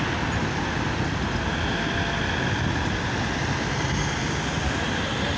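Street traffic noise: a steady rumble of cars driving past, recorded on a smartphone's built-in microphone.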